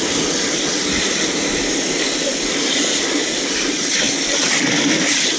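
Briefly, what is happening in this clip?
Water running and splashing steadily into a plastic cooler as a soft-shelled turtle is rinsed in it, with a few knocks against the cooler.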